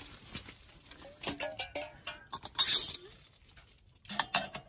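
Metal clinks and scrapes of a stainless steel kettle lid being handled and set onto the kettle, in a few separate clusters.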